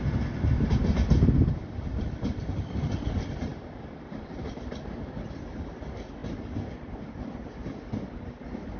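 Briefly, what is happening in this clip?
An Alstom Citadis Dualis tram-train on line T11 pulls away: a rising motor whine, a heavy rolling rumble, and a string of clacks as the wheels cross rail joints and points.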